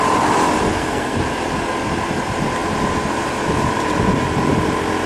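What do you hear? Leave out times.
Honda PCX scooter's single-cylinder engine running at a steady cruise, with wind buffeting the microphone in irregular low rumbles.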